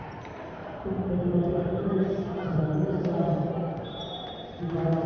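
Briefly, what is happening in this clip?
Volleyball bounced and struck during a rally in a large sports hall, a few sharp ball hits ringing in the hall, with voices of players and spectators throughout.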